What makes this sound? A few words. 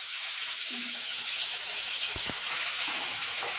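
frying food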